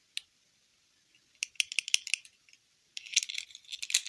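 Small plastic doll and its plastic dress being handled and fitted together: light plastic clicks and rattles, one click near the start, then two quick flurries about one and a half seconds in and again near the end.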